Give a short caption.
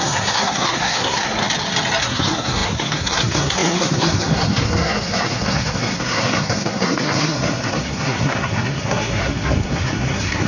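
1913 Geiser Peerless Model R steam traction engine running under steam as it drives slowly, its engine chugging steadily with the clatter of gearing and iron wheels on gravel. The engine is running on its first firing in about 17 years.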